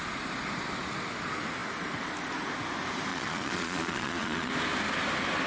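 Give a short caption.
Steady road traffic: a continuous hum of passing cars that slowly grows louder.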